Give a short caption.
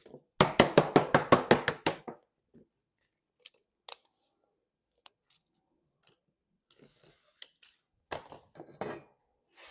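Sheet lead being knocked into shape by hand.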